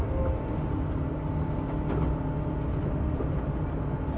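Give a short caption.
Onboard running sound of a Tobu 9000-series train with AFE chopper control.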